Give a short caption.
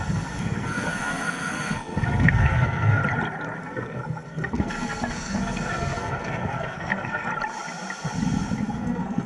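Scuba diver breathing underwater through a regulator.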